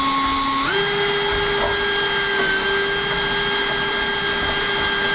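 Power drill with a 10 mm bit boring a starter hole down through a wooden worktop for a jigsaw cut. The motor whines steadily, steps up to a higher speed about half a second in, and stops at the end.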